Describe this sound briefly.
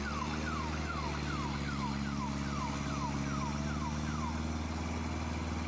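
Ajax Fiori Argo 2000 self-loading concrete mixer's diesel engine running steadily as the machine works its loading bucket into an aggregate pile.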